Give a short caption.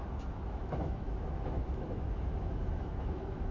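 Hankyu 8000 series electric train with Toshiba GTO-VVVF control running along the line, heard from inside the car.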